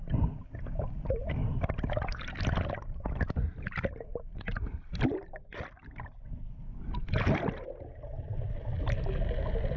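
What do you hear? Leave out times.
Sea water gurgling and sloshing around a swimmer's camera as it moves at and below the surface, in irregular surges.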